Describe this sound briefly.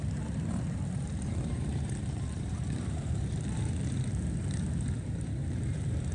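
Several touring motorcycles riding slowly past in a line, their engines running together in a steady, low, deep drone.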